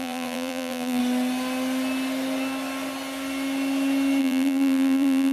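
Electric kitchen mixer grinder running steadily as it grinds coriander, green chillies and ginger into a green masala paste. Its motor whine rises slightly in pitch and gets a little louder about four seconds in.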